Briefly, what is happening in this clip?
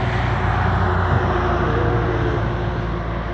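Highway traffic passing.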